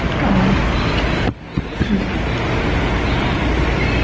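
Steady low rumbling background noise, like traffic or a vehicle, with a short drop about one and a half seconds in.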